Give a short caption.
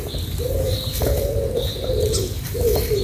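Small birds chirping with short high calls over a low rumble of wind.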